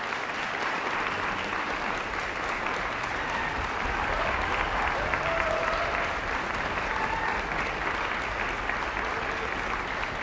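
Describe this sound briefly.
Audience applauding, a dense steady clapping that holds at an even level throughout.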